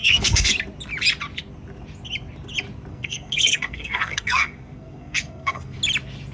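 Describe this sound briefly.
Budgerigars chirping and squawking in short, scattered calls.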